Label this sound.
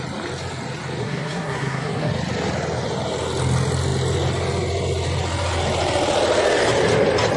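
vehicle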